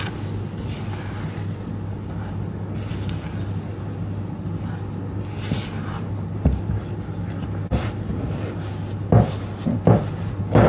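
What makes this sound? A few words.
spatula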